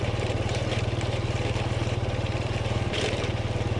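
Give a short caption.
Honda motor scooter's small single-cylinder engine running steadily at low speed, with scattered clicks and knocks from riding over a rough dirt track.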